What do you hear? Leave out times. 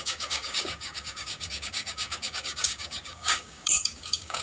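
Coloured pencil scratching on paper in quick back-and-forth strokes.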